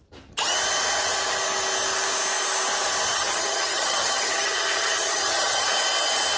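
Small cordless power tool switched on about half a second in and run at a steady high speed as it cleans out the core plug bore in the engine block, shutting off near the end.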